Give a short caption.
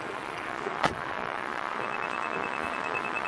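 A car door shuts with a single thump.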